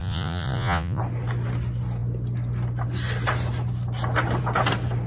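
Pages of a hardcover picture book being handled and turned: soft paper rustling with a few light taps, over a low steady hum.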